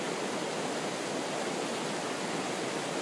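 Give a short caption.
River whitewater rushing steadily through a standing wave.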